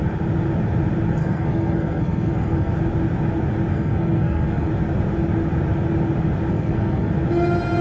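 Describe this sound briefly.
Inside a Siemens VAL 208 rubber-tyred automatic metro car running between stations.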